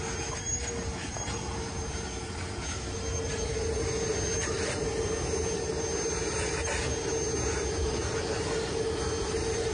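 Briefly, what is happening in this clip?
Shop vac running with a steady whine, with a few knocks along the way.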